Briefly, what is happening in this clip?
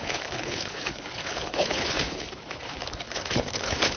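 Plastic mailer bag crinkling and tearing as it is slit open with a utility knife and pulled back, with the clear plastic wrap underneath rustling.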